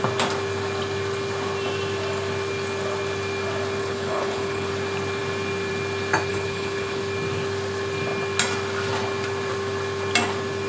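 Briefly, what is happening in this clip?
Urad-dal vadas deep-frying in hot oil in a wok, sizzling steadily, with a dozen or so sharp clicks of a wire spider skimmer against the pan.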